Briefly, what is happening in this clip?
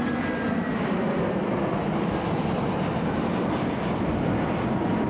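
Airbus A320-214's twin CFM56 turbofan engines at approach power as the airliner flies low overhead on final approach.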